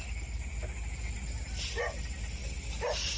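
Two short, loud animal calls about a second apart, over a steady night chorus of insects.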